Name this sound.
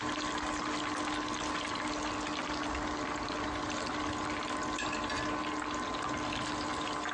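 frying oil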